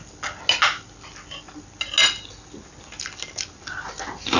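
Close-up eating sounds: chewing a mouthful of pasta with soft mouth clicks, a sharp clink of a metal fork on a ceramic plate about two seconds in, and a crunchy bite into a fried fish cracker near the end.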